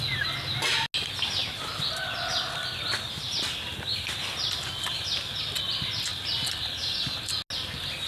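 Small birds chirping in a steady outdoor chorus of many short, falling chirps. A brief louder rustle comes just before a second in, and the sound cuts out for an instant twice.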